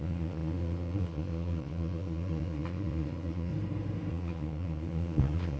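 Steady low hum, with a faint tick or two and a short click at the end.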